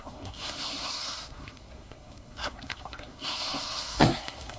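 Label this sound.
fishing reel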